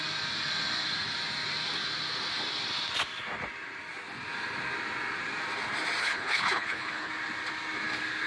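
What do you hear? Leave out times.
Handheld leaf blower running steadily with a high fan whine.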